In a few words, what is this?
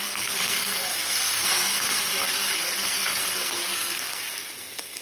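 frying fish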